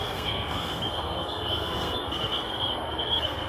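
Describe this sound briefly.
An evening chorus of small calling animals: a dense, steady run of high chirps, over a low rumble of distant road traffic.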